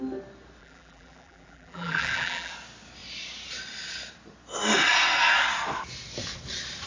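A person getting out of bed: a quilted comforter rustles in several long swishes as it is thrown back, loudest about four and a half seconds in.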